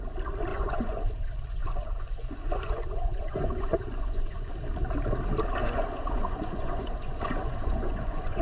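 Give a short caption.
Muffled underwater sound picked up by a camera below the surface: water sloshing and gurgling past it over a steady low rumble.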